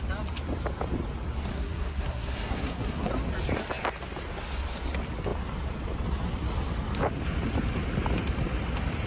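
Low engine and road rumble inside a moving vehicle, with rustling and a few knocks as gear on the seat is handled.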